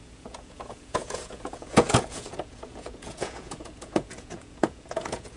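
Fingers picking and scratching at the top flap of a cardboard box, with scattered taps and clicks and denser crinkling of the card near the end.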